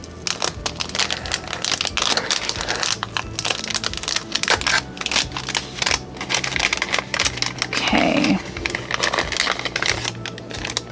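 A small translucent paper envelope crinkling and rustling in the hands as it is handled and opened, in dense irregular crackles.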